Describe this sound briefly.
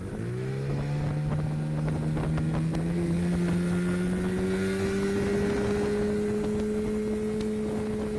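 Suzuki DT 8 hp two-stroke outboard motor running slowly.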